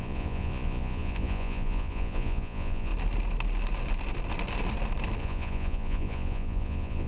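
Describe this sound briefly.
A car driving through heavy rain, heard from inside the cabin: a steady low rumble of engine and tyres on the wet road, with rain hissing over the car.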